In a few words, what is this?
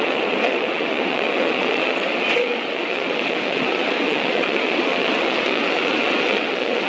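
background noise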